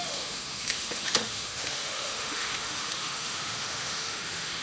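Two light knocks about a second in, as a carrot is picked up from a metal tray of vegetables, over a steady background hiss.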